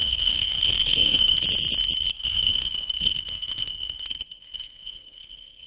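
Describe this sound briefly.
Road and engine noise heard from a car in slow traffic.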